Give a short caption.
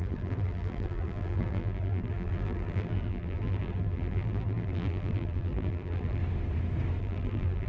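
Car engine and road noise heard from inside the cabin while driving, a steady low drone.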